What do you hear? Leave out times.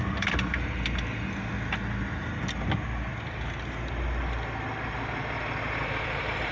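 Motor vehicle engines running steadily, heard from inside a car with a fire engine close by, with a few sharp clicks and knocks scattered through.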